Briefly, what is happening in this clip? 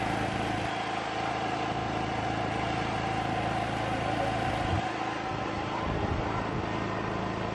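A small engine running steadily: a continuous hum with a held whine that does not change.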